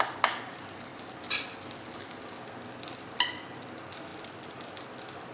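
A spoon clicking and scraping against the nonstick plates of an electric sandwich maker as moong dal filling is spooned onto semolina batter, a few sharp clicks over a faint steady hiss.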